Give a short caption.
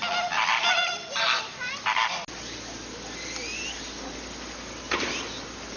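A flock of flamingos honking: a run of short, goose-like calls one after another.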